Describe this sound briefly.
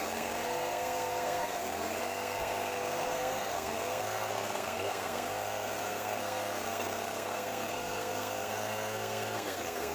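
Gasoline two-stroke chainsaw ripping lengthwise through a mahogany plank. The engine runs hard under load.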